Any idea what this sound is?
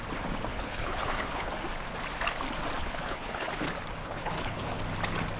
Soundscapes > Nature
The Normandy sea 2
English Channel sea from normandie, Granville. Recorded on December 31, 2025 with Stogie's microfon in a ZOOM F3.